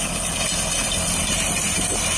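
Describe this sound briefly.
John Deere 5093E tractor's diesel engine working under load as it pulls a seed drill across tilled ground, growing louder as the tractor approaches.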